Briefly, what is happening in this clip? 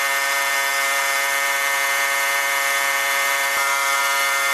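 Sandblasting cabinet's blast gun running continuously against a steel wrench.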